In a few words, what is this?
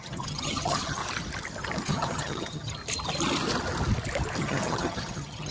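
kayak paddle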